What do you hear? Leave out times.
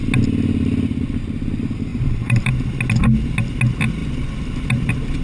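KTM Adventure's V-twin engine running steadily as the motorcycle rolls over a loose rocky track, with frequent sharp clicks and clatter from stones and the bike jolting over them. One hard knock late on is the loudest sound.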